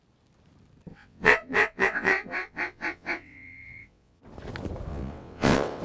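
Mallard duck call blown in a descending string of about eight quacks, ending in a short steady high note. After a brief break, a single loud shotgun blast sounds near the end.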